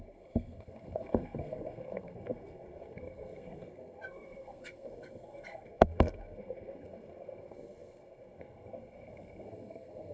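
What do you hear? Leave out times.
Muffled underwater sound in a pool, heard through an underwater camera: a steady dull hum and wash with the bubbling of a scuba diver breathing out through her regulator. Scattered clicks and knocks.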